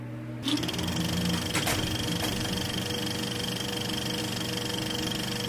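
A small machine running with a rapid mechanical clatter over a steady hum. It steps up sharply in loudness about half a second in, with a sharp click near one and a half seconds in.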